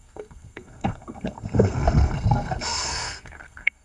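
A scuba diver breathing underwater through a regulator. Exhaled bubbles rumble and gurgle from just under two seconds in, followed by a short hiss of inhalation, with small scattered clicks throughout.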